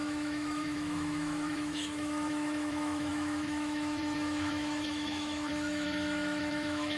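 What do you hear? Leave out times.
CNC router spindle running with a steady pitched whine while its cutter mills letters into a sheet, with rough cutting noise beneath.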